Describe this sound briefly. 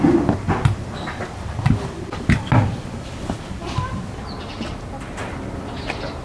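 Hand staple gun firing a few sharp shots into fabric padding, with knocks of handling between them.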